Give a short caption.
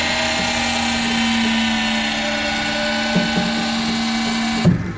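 Small brushed DC gearmotor whining.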